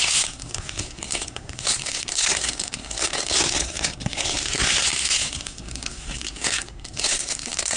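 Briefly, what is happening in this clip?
Foil wrappers of Panini Revolution basketball card packs crinkling in irregular bursts as the packs are handled and opened by hand.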